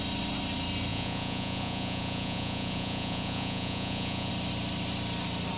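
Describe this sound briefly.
Electric motorcycle motor running steadily at speed on a stand, with a high, even whine.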